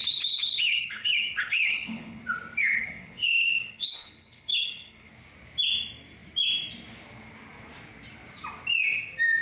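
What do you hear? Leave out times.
Caged chopi blackbirds (pássaro-preto) singing: phrases of quick, varied whistled and chirping notes sliding up and down, broken by short pauses.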